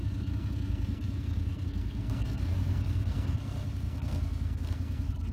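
ATV (quad) engine running steadily while riding, heard up close from the machine, with an even, low pulsing drone.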